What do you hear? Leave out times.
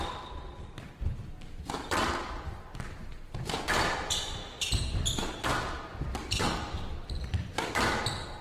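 Squash rally.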